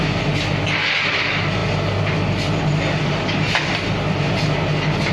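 Automatic vertical pouch-packing machine running: a steady motor hum with irregular sharp mechanical clicks, and a brief hiss about half a second in.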